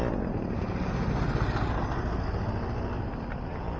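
Motor vehicle noise: a steady low rumble, with a brief pitched engine note at the very start.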